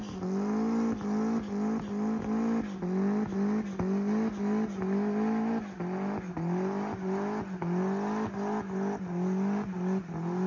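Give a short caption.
Turbocharged 2004 Mazdaspeed Miata's four-cylinder engine through a side-exit straight pipe, held at high revs while the rear tires spin in a burnout.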